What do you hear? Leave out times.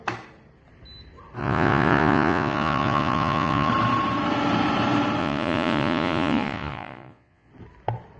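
Food chunks dropping into a Midea blender jar with a few knocks.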